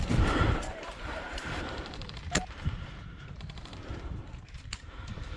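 Airsoft sniper rifle firing: a sharp shot right at the start followed by about a second of rumble, then two more sharp cracks about two and a half and five seconds in.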